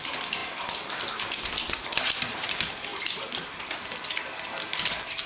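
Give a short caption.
Rapid, irregular clicking and scrabbling of a small dog's claws on a hardwood floor as it spins round chasing its toy.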